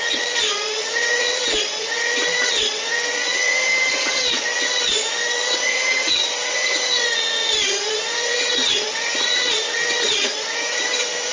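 Sujata electric juicer's motor running at high speed as tomatoes are pressed down the feed tube. Its whine sags in pitch each time a piece loads it and climbs back, every second or so.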